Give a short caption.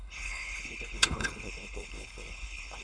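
Water bubbling in a small pot of eggs on a portable butane camp stove, with dense crackling pops of the boil over a steady low hum.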